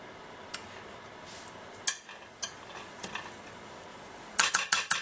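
Metal spoon stirring and fluffing cooked white rice in a large metal pot, with scattered clicks of the spoon against the pot. Near the end comes a quick run of about eight sharp clicks.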